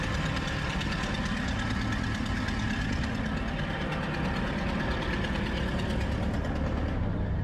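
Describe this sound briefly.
An engine running steadily nearby, with a rapid knocking pulse.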